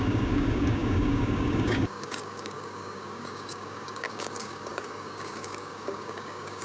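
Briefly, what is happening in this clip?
Kitchen prep handling at a plastic cutting board: scattered small knife taps and clicks as shrimp and sealed plastic food pouches are handled.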